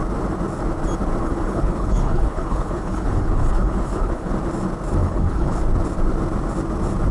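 Car engine and tyre noise heard from inside the cabin: a steady low rumble with small swells as the car moves off and turns.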